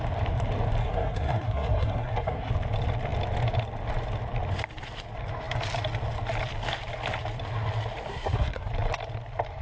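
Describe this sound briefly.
Mountain bike riding fast down a dirt woodland singletrack: wind rumbling on the bike-mounted camera's microphone, tyres rolling and crunching over the dirt, and constant clicks and knocks as the bike rattles over roots and debris.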